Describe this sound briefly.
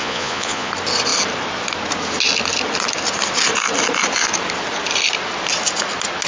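Sandstone hammerstone knapping the edge of a piece of slate.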